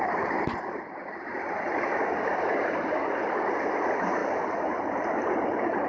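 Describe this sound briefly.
Loud, steady rushing noise from a phone video of open water played back through a noise-reduction app.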